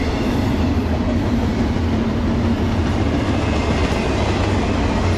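A CSX intermodal freight train's double-stack container well cars rolling past at close range: a steady noise of steel wheels on rail, with a faint low hum in the first half.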